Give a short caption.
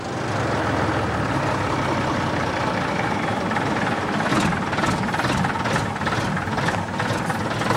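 Heavy vintage AEC diesel engines running.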